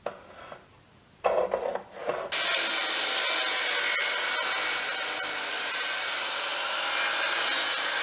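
DeWalt sliding miter saw with a red Diablo 100-tooth finishing blade crosscutting a maple board. The motor comes in unevenly about a second in, then runs steadily through the cut for about six seconds before fading near the end. A few faint taps come before it.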